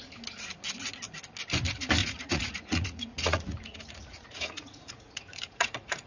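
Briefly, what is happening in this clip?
Plastic and metal clicks, knocks and scrapes of a car's in-tank fuel pump module being worked loose and lifted out through the access hole, with fuel trickling and splashing as it comes out of the tank.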